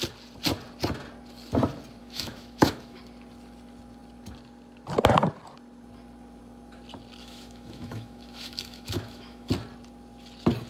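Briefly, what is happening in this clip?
Fresh spinach being chopped with a large knife on a wooden cutting board.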